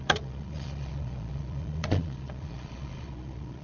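A hex-bit ratchet on an oil pan drain plug being loosened: two sharp metallic clicks, one near the start and one about two seconds in, over a steady low hum.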